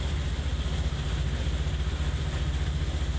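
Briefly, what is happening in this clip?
Motorcycle engine of a tricycle running steadily while riding, with an even wash of road and rain noise.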